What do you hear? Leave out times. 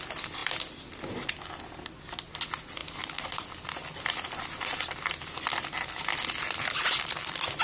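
Foil-wrapped Magic: The Gathering booster packs crinkling and rustling as a stack of them is handled and shuffled in the hands.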